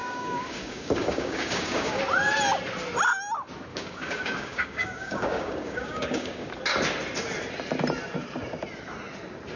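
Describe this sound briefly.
Busy bowling-alley din: voices and children's high calls over balls rolling down the lanes and the knocks of balls and pins.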